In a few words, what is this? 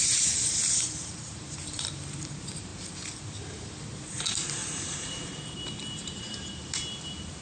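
puzzle pieces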